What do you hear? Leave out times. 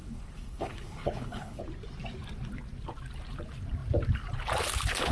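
Water splashing: a few small drips and trickles.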